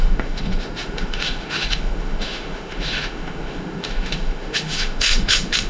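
Small sharp clicks as a cap is twisted by hand onto the body of a Fin-Nor Offshore 7500 spinning reel. The clicks are scattered at first, then come in a quick run of about ten, roughly five a second, near the end.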